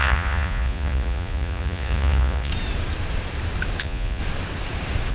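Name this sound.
wind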